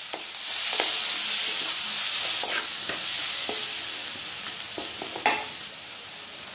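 Sliced onions sizzling in hot oil in a kadai, stirred with a wooden spatula that scrapes and knocks against the pan several times. The sizzle eases off near the end.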